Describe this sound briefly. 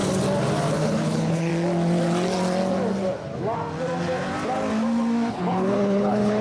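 Several autocross cars racing together on a dirt track. Their engines rev up and down repeatedly as they power through the corners, several engine notes overlapping.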